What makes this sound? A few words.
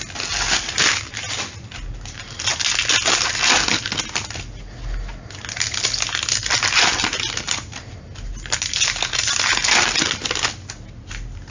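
card pack wrapper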